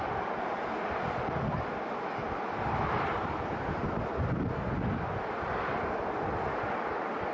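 Steady noise of jet aircraft engines across the airport, swelling a little about three seconds in, with irregular low gusts of wind on the microphone.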